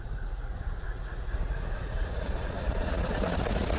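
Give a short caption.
Class 52 steam locomotive 52 8177-9 and its train of passenger coaches passing close by.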